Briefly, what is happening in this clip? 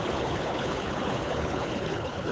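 Shallow rocky creek running steadily over stones.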